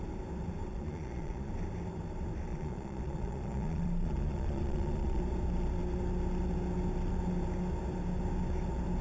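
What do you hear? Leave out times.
Piston engine and propeller of a single-engine light plane, heard from inside the cabin as a steady drone.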